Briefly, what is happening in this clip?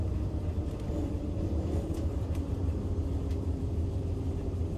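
De Havilland DHC-4 Caribou's main landing gear rolling along the runway after touchdown: a loud, steady low rumble of the tyres and airframe with a faint engine drone, and a few light ticks.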